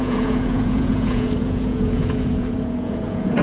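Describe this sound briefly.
CAT 308 excavator's diesel engine running at a steady working speed, a constant drone with a steady hum over it, broken by a few short knocks.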